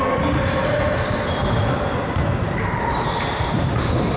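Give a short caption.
A basketball bouncing on a gym court during a game: irregular thuds that echo in the hall, with short high squeaks in between.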